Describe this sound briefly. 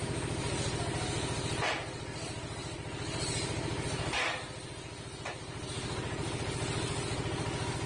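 A steady engine-like machine drone with a low hum, running on without change.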